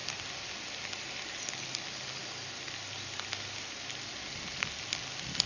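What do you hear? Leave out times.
Outdoor ambience: scattered light ticks and pattering.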